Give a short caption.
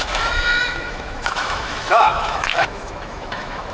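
Badminton rally.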